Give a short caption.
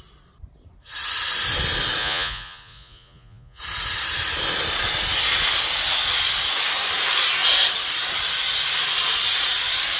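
Handheld electric mini jet fan (120 W, rated 130,000 rpm) running flat out as a loud, steady, high-pitched airy rush.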